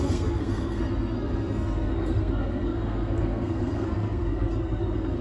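Caracal purring close up while it is stroked: a steady, low purr with a fast flutter.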